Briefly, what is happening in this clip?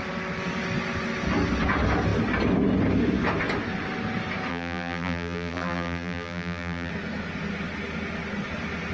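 Skip loader truck's engine running with its hydraulic arms working, lifting a steel builder's skip onto the truck bed, with a steady hum and whine and several metal clanks and knocks from the skip and its chains.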